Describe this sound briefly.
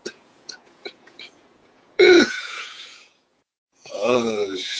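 A man laughing hard.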